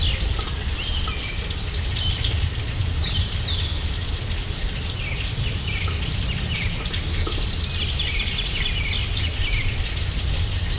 artificial pond, gutter
recorded june 1, 2008 - project: "hasenbrot - a private sound diary"